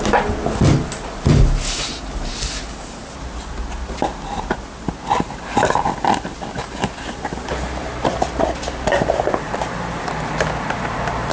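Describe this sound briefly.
A cast resin block and its box-shaped cap handled and set in place on a tabletop.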